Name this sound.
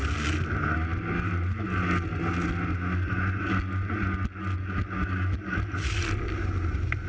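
jet ski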